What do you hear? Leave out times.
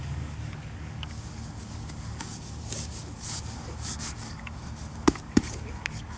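Nylon fabric of a Micro Sigma parachute container rustling and scraping as its flaps are worked closed by hand.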